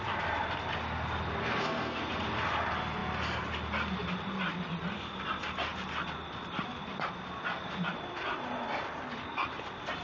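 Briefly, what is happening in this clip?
Bull terrier panting and whimpering as it plays, with many short scuffs and clicks from paws moving on gravel.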